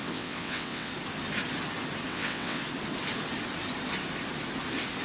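Screw-making machinery (cold heading and thread rolling machines) running in a factory: a steady mechanical din with a sharp metallic strike repeating at an even pace, a little more than once a second.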